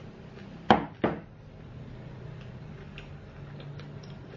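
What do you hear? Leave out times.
Close-miked chewing and small mouth clicks from eating a fresh rice-paper spring roll with shrimp and pork.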